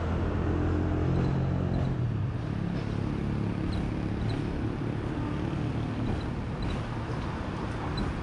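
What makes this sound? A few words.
tram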